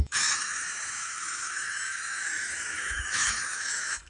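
Aerosol spray can sprayed onto a sock and boot in one continuous hiss of about four seconds that cuts off suddenly near the end, after a short click as the nozzle is pressed.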